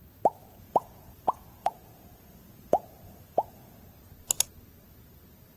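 Six soft water-drop plops at uneven intervals, each a quick rising blip, then two sharp clicks in quick succession about two-thirds of the way through. A faint room hiss underneath.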